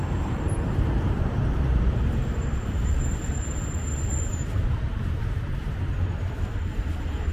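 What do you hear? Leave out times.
City street traffic: passing cars and other motor vehicles making a continuous noise, heaviest in the low end.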